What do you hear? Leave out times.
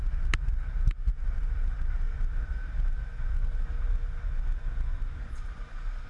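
Amusement ride running, heard from on board.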